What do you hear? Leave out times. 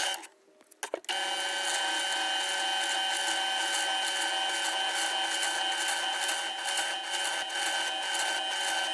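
Benchtop drill press running with a steady whine, its bit boring into a poplar lure blank clamped in a drill-press vise.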